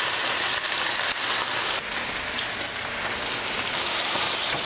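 Raw chicken pieces frying in hot oil in a stainless steel skillet: a steady sizzle, with a spatula turning the pieces near the end.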